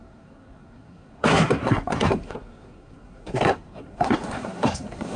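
VW T5 van's plastic interior trim and its clips being handled and pushed back onto the pillar: a sharp knock with a short rattle about one and a half seconds in, another knock a couple of seconds later, then a run of small clicks.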